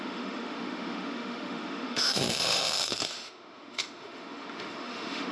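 A Lincoln POWER MIG 210 MP welder's arc crackles for about a second as a nut is welded onto a broken exhaust stud to get the stud out. A single sharp click follows shortly after, over a steady background hum.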